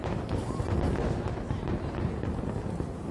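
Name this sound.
fireworks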